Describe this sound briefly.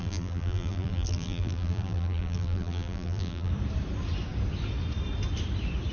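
Outdoor background noise: a steady low rumble.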